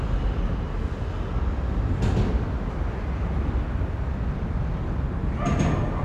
成蘆大橋, Luzhou Dist., New Taipei City - Under the bridge
New Taipei City, Taiwan